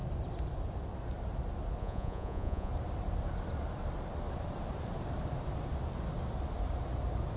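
Wind buffeting the microphone: a steady, gusty low rumble throughout.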